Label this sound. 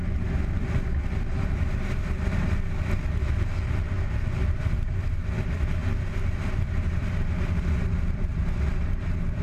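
car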